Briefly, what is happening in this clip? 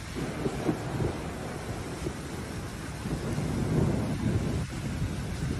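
Heavy thunderstorm.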